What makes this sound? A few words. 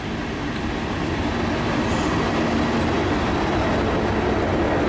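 diesel locomotive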